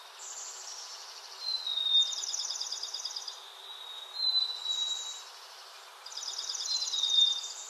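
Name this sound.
bird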